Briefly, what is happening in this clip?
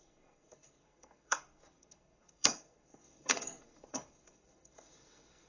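Small metal clicks and taps from working on a Dupont L1 lighter's mechanism with tweezers and setting tools down on the bench.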